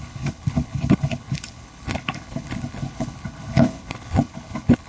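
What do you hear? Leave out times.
Irregular small clicks and light metal knocks as screws are backed out of a resin vat's metal frame with a hex screwdriver and set down.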